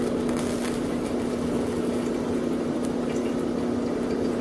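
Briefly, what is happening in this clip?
H160 oxyhydrogen brazing torch setup running steadily while a carbide tip is brazed: a constant hum with a liquid, bubbling sound, typical of the electrolysis gas generator and its water bubbler.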